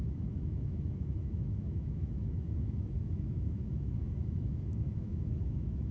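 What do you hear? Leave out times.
Airliner cabin noise on approach to landing: a steady low rumble of the jet engines and rushing air, unchanging throughout.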